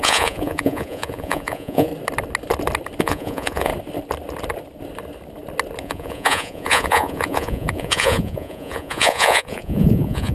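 Mountain bike rolling fast over loose rock, with tyres crunching on stones and a constant rattle and clatter of knocks from the bike. The loudest jolts come in bursts a second or so long, several of them near the end.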